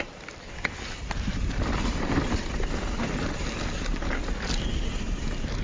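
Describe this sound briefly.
Downhill mountain bike descending a dusty, rocky dirt track at speed, heard from a chest-mounted GoPro: a steady rush of wind on the microphone with a deep rumble of tyres on dirt and the bike rattling and knocking over roots and rocks.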